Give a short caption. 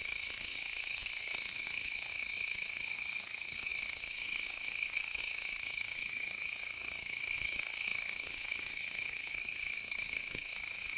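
Long-horned grasshopper (katydid) stridulating: a steady, high-pitched buzzing trill that does not break.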